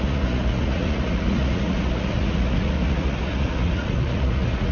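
Steady rumble of engine, tyres and wind from a vehicle driving at speed, with wind buffeting the microphone.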